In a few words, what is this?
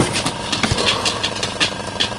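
rustling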